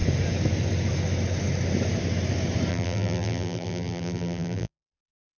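Diesel engine of a Morbark 40/36 whole-tree chipper running steadily with a strong low drone. It cuts off abruptly about four and a half seconds in.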